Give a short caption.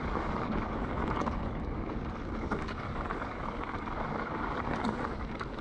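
Mountain bike riding down a gravel trail: tyres rolling over stones, wind buffeting the camera microphone, and frequent small knocks and rattles from the bike over bumps.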